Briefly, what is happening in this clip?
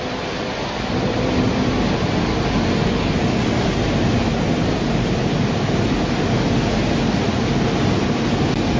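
Waste-tire rubber powder production line running: steady rushing noise of grinding mills and blowers with a few steady hum tones.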